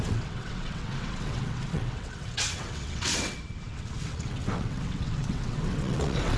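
Street ambience with a vehicle engine running steadily and two short hissing bursts about two and a half seconds in.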